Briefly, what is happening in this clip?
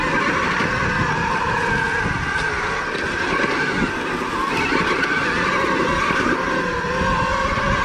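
2023 KTM Freeride E-XC electric dirt bike underway, its motor and drivetrain whining in several tones that rise and fall in pitch with speed, over steady rattle and tyre noise from the rough dirt trail.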